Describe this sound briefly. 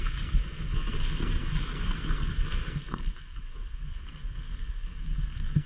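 Water splashing and lapping as a swimmer moves in the sea right beside a small wooden outrigger boat, with wind buffeting the microphone.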